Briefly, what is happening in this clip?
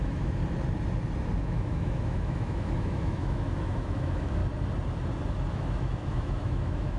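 Steady low rumble of a car driving at road speed, tyre, road and engine noise heard from inside the cabin.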